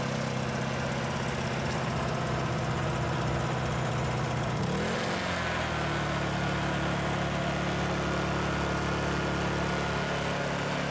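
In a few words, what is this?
generator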